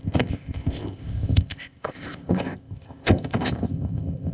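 Several sharp knocks and clicks with a metallic rattle as gear is handled on the deck of a bass boat, over a low rumble of wind on the microphone.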